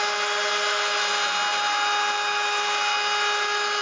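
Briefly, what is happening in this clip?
CNC router spindle milling 6061 aluminium with an end mill on an adaptive toolpath.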